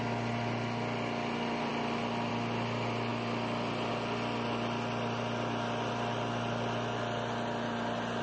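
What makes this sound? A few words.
lawn mower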